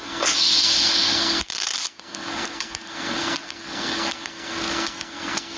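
TIG welding arc putting a fusion tack on thin-walled bicycle tubing, no filler rod: a hissing burst about half a second in that lasts about a second, over a steady hum that stops about five seconds in, with scattered small clicks.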